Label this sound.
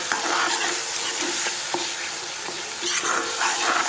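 frying pan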